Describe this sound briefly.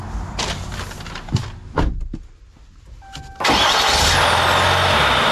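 Ram 1500's 3.0-litre V6 EcoDiesel running.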